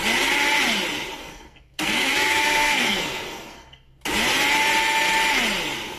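Countertop blender pulsed three times, about two seconds each, whizzing peeled orange segments in water into pulpy juice. Each time the motor whine rises as it spins up and falls away as it stops.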